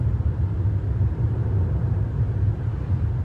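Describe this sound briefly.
Steady low rumble of road and tyre noise heard inside the cabin of a moving 2008 Lexus LS 460 L.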